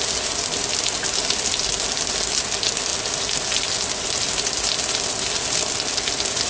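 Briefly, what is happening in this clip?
Steady rain: an even, high hiss with many small drop ticks scattered through it.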